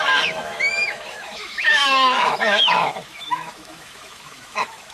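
Proboscis monkey calls: a series of loud, wavering cries with several overtones, the loudest about two seconds in. After about three seconds they fall quieter, and a short click comes near the end.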